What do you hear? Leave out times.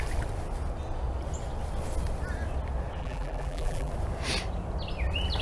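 Ducklings peeping.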